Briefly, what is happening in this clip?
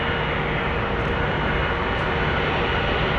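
Airbus A330-300's Rolls-Royce Trent 700 turbofan engines running at idle-to-taxi power as the airliner taxis: a steady rushing noise with a thin high whine that comes and goes.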